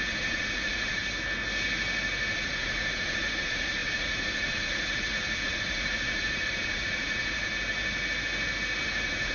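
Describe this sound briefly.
Jet turbines running steadily during an F-4E Phantom's engine power-up, with a ground air-start cart hooked up: a loud, even whine with several high steady tones over a constant rush.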